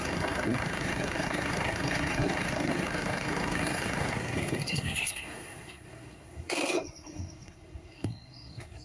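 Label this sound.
car engine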